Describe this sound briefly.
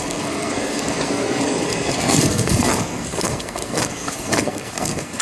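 Handling noise from a hand-held camera carried while walking: irregular rustling and knocking on the microphone, with footsteps on grass and dirt.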